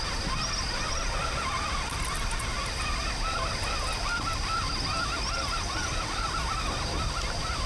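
A flock of birds calling, many short arched calls repeating and overlapping in a continuous chorus, over a steady high-pitched hum.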